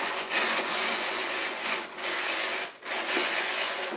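A long paper scroll being pulled through a cardboard puppet theater, the paper rubbing and scraping against the cardboard in a steady hiss with a few short breaks.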